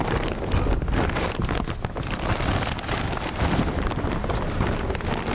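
Plastic shipping cover crinkling and rustling as it is crumpled and pulled out of a boat's storage compartment.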